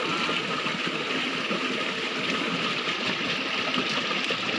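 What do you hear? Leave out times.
Mountain stream water rushing over rocks: a steady, even rush of flowing water.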